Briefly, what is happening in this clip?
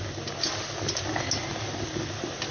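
Gram-flour-battered eggplant slices deep-frying in hot ghee in a karahi: a steady sizzle with many irregular sharp crackles.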